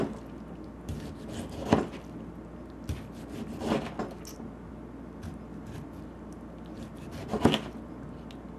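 Kitchen knife dicing a tomato on a thin cutting mat: a handful of uneven knocks of the blade through the flesh onto the board, a second or two apart, the loudest near the end. A faint steady hum runs underneath.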